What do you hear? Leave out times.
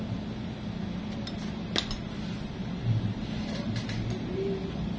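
Metal instruments clinking as a stainless nail nipper is handled: a few light clicks.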